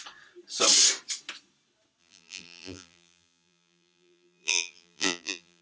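A single short, loud sneeze-like burst of breath about a second in. Near the end come three light, sharp clicks of a utensil or egg against a ceramic plate as boiled eggs are handled.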